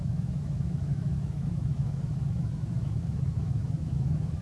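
Steady low rumble with no clear calls over it.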